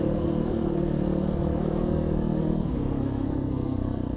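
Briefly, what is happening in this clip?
Four-stroke single-cylinder trail bike engine running under load over a rough lane, its note rising and falling as the throttle opens and closes.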